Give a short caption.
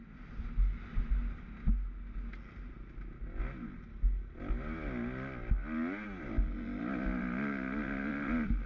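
Kawasaki KX250F four-stroke single-cylinder engine, heard from on board the bike, revving up through the gears and dropping back off the throttle again and again, the pitch climbing and falling. A heavy low rumble and scattered knocks run beneath it.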